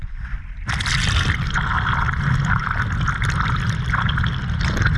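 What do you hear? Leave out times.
Water rushing along the hull of a moving canoe, over a steady low rumble.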